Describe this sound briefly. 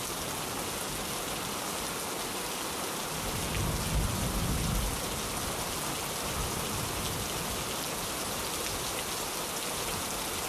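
Steady rain falling on a tin roof.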